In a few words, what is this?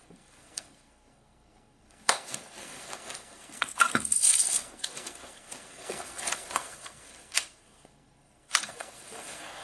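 metal objects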